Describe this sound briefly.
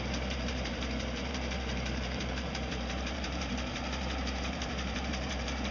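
Tractor engine running steadily, driving a boom-mounted hydraulic brush trimmer whose cutting head chops grass and brush.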